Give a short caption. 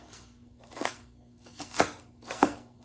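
Chef's knife chopping red onion on a plastic cutting board.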